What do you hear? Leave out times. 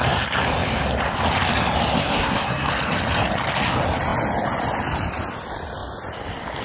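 Flood water swirling and rushing down an unclogged street storm drain, draining strongly, with wind noise on the microphone.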